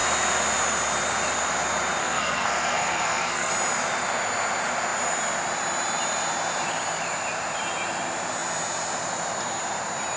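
Quadcopter's electric motors and propellers buzzing steadily in flight, with a thin high whine on top, fading slowly as the craft flies farther off.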